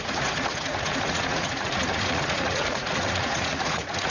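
Ruston & Hornsby horizontal stationary engine running, a steady mechanical clatter with a few sharp knocks.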